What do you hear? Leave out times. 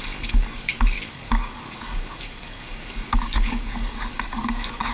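Pit bike engine running at low speed as the bike rolls in over dirt.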